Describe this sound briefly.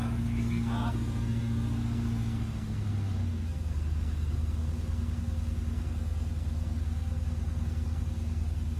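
Turbocharged LS V8 running just after its first start on a fresh Holley Terminator X base tune. It holds a fast idle of about 1,750 rpm.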